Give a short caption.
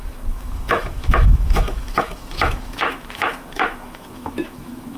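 Chef's knife slicing bell peppers on a wooden end-grain chopping board: quick runs of sharp knocks of the blade against the wood, with short pauses between the runs.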